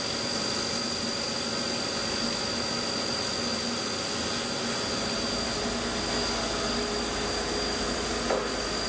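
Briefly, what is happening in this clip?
Haas VF-2 vertical CNC machining center running a milling program under flood coolant.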